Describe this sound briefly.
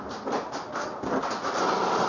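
Electric airsoft rifles firing on full auto.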